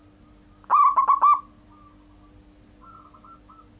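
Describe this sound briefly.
Zebra dove (perkutut) cooing.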